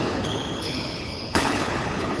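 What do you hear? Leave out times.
Badminton rackets striking the shuttlecock in a doubles rally.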